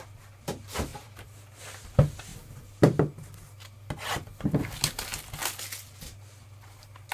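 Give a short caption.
Sealed trading-card hobby box being opened by hand and its boxed packs handled: wrapping tearing and cardboard rustling, with scattered taps and knocks. A steady low electrical hum runs underneath.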